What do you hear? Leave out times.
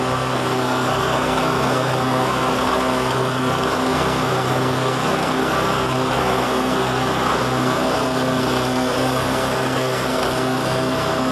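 SCAG Advantage walk-behind mower's 19 hp Kawasaki twin-cylinder engine running steadily.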